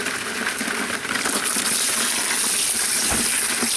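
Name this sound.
water stream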